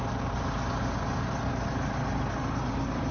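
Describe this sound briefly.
DAF XF106 tractor unit's Paccar MX-13 straight-six diesel idling steadily.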